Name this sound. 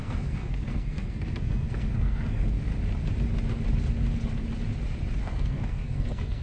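SUV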